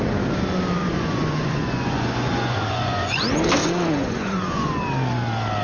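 Electric motor of an E-flite Sukhoi RC plane, heard from the plane's onboard camera with rushing air noise, whining as its pitch slowly falls. About three seconds in it revs up briefly, then winds down again, and a sharp knock comes near the end.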